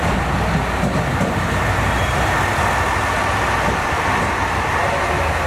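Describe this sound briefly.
A JR West Super Matsukaze limited express, a KiHa 187 series diesel multiple unit, pulls slowly into a station platform, its engines and wheels rumbling steadily.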